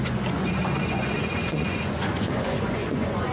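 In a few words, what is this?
buzzing tone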